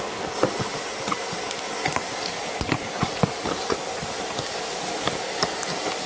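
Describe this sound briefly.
Crinkling and crackling of bubble wrap, cardboard and paper being handled while packing is pulled out of a box, in many short irregular clicks. A steady whooshing background noise runs underneath.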